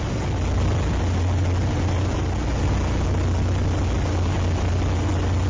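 Steady low drone of a ship's engines heard on the open deck while under way, mixed with an even rush of wind and water.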